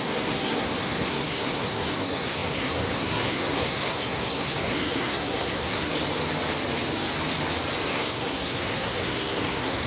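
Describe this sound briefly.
Machine plastering with a gypsum plaster spraying machine: a steady, loud hiss of compressed air and plaster jetting from the spray nozzle, with a low hum from the machine under it.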